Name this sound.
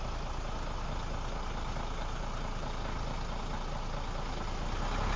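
truck engine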